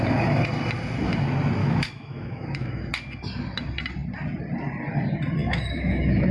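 Hammer tapping a screwdriver used as a punch to seat the locking pins of a Honda Click 150 torque drive, a series of sharp, uneven metal knocks.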